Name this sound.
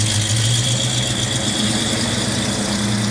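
car engine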